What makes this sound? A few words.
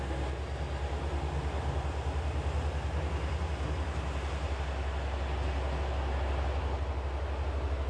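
train engine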